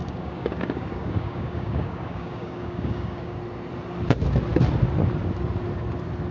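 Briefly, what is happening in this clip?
Star mine firework barrage by Nomura Fireworks: aerial shells bursting one after another in quick succession.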